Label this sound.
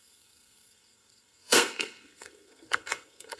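rifle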